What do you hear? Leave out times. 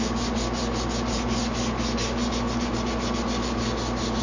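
Sandpaper rubbed by hand along a wooden knife handle, in quick, even back-and-forth strokes, over a steady low hum.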